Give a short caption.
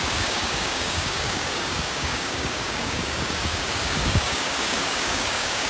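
Water rushing steadily over a river weir and its cascade, an even hiss without pause.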